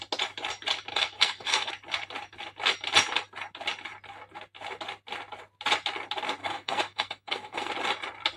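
Threaded steel locking screw being turned by hand into the top of a Dongcheng DZZ02-130 diamond core drill stand, locking the drill carriage: a dense run of fast, irregular metallic clicks and scrapes that stops just before the end.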